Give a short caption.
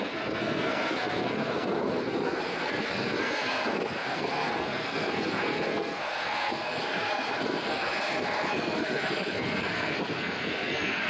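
Airbus A321neo's Pratt & Whitney PW1100G geared turbofans running at taxi idle: a loud, steady jet rush with a thin steady whine.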